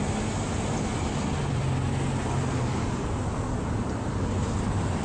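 Steady rumble of road traffic at a street crossing, with wind buffeting the microphone; a low vehicle hum swells a little in the middle.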